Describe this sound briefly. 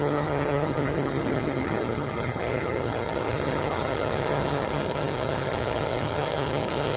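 An aircraft flying past at an air show.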